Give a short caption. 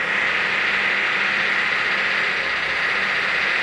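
A power tool, such as a drill, running continuously through a wall with a steady high whine and rattle.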